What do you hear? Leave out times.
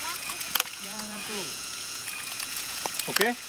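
A homemade hydraulic ram pump with twin brass waste valves set side by side, running by itself.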